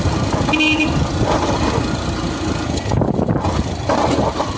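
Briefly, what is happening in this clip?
Motorcycle running over a rough dirt road, with steady engine and road noise.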